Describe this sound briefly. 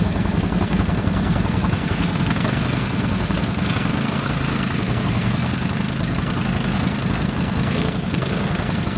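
ATV (quad bike) engine running steadily at idle.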